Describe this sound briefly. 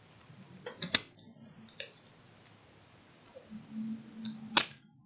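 Disposable examination gloves being pulled off the hands.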